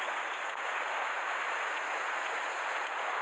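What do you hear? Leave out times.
Sea surf washing against the rocks of the shore, a steady rushing hiss with a few small clicks.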